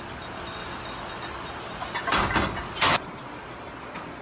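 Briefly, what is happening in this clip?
Three short, sharp exhales from a lifter pressing a loaded barbell overhead.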